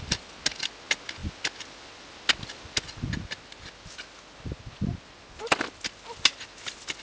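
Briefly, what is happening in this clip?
A short-handled hand hoe chopping and scraping into a heap of loose soil while potatoes are dug out, in irregular strokes with small sharp clicks of clods and stones.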